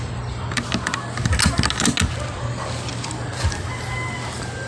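A quick run of sharp clicks and knocks from handling the rifle and its scope-mounted camera, loudest about one and a half to two seconds in. Faint bird calls follow in the background.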